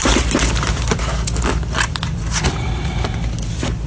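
Plastic trading-card sleeves and wrappers crinkling, with a run of short clicks as cards are handled and set down. The sounds thin out after about three seconds.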